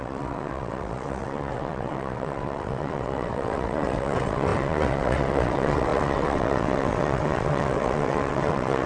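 WDG-4 diesel locomotive, with a 16-cylinder EMD two-stroke engine, running slowly past at close range with a steady engine rumble. It grows louder over the first five seconds as the locomotive comes alongside, then holds.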